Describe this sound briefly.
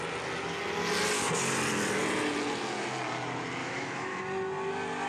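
Race car engines running at speed around a short oval, several at once, their pitch rising and falling as the cars pass and go through the turns.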